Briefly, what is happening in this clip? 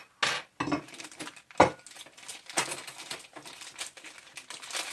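Small metal screws and fittings from an assembly kit clinking and rattling as they are handled and sorted.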